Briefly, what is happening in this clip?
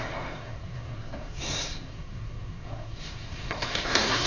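Toddlers playing on a tiled floor.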